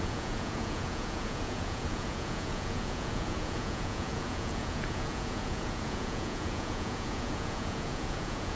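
Loud, steady hiss of recording noise with a low rumble beneath it, unchanging throughout, with nothing else standing out.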